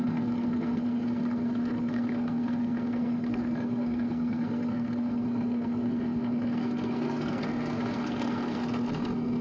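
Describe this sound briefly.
Electric drill running at a steady, even pitch while drilling out a seized screw in an antique revolver's frame.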